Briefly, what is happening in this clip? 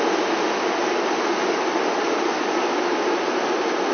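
Loud, steady engine and road noise heard inside the crew cab of a fire squad truck on the move.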